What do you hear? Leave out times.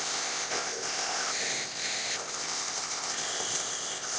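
MIG welding arc on steel, running as a steady crackling hiss while square-tube framing is welded to a steel plate.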